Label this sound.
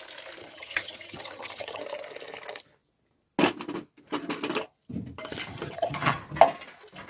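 pouring water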